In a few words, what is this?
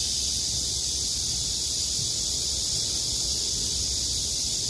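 cicada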